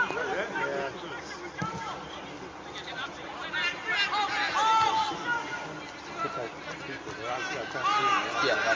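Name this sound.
crowd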